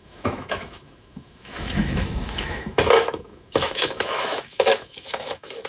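Paper rustling and light knocks as a small paper envelope's flaps are folded and pressed down by hand on a scoring board, with one sharper knock about three seconds in.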